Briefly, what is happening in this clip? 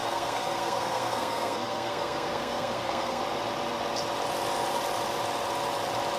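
Shop Fox benchtop belt-and-disc sander running steadily with a constant motor hum.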